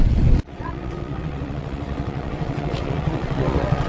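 Rumbling road noise inside a Kia car's cabin on a rough dirt road, cut off abruptly under a second in. A much quieter steady low rumble follows.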